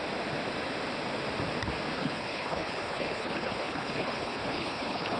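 Steady rush of a mountain river's white water cascading over rocks at a waterfall, with one brief knock about one and a half seconds in.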